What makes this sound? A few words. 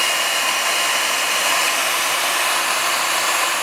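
heat gun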